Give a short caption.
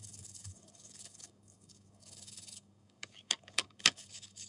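Small wire brush scrubbing the brass carbon-brush holders of a vacuum cleaner motor in short bursts of scratchy strokes, cleaning grime off the power contacts.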